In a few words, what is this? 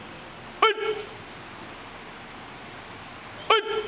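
shout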